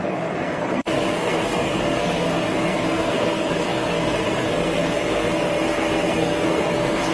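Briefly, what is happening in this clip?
Thermal cash-register paper slitting and rewinding machine: a few clicks while the paper is fed.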